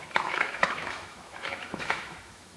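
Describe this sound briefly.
Plastic ball-track cat toy knocking and rattling as a kitten bats at it and the ball rolls around inside.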